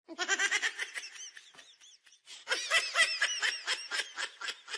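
A person laughing in rapid 'ha-ha' bursts: one run of laughter starting about a quarter second in, then a second, louder run from about three seconds in that fades toward the end.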